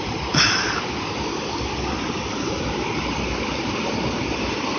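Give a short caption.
Steady rushing of river water flowing over a low-water bridge crossing.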